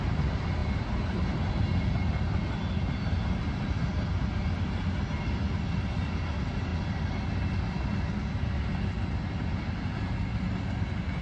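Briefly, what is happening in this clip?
Freight train of covered hopper cars and boxcars rolling past: a steady low rumble of steel wheels on the rails, slowly getting quieter.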